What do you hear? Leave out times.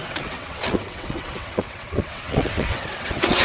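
Automated side-loader garbage truck working: the engine revs up and falls back again and again as the hydraulic arm lifts and dumps recycling bins, with sharp air-brake hisses in between.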